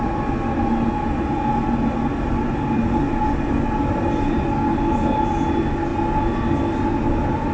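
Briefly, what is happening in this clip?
London Underground District line train running between stations: a steady rumble of wheels on track with electric traction motor whine that slowly shifts in pitch.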